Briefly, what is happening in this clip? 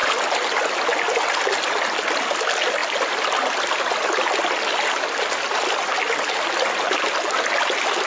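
Fast-flowing river water rushing and splashing: a steady wash of water sound dotted with many small splashes.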